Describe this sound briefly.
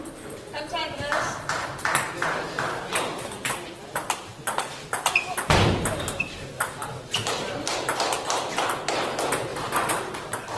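Table tennis balls clicking off bats and tables in quick irregular runs, from the rally at the near table and others around the hall.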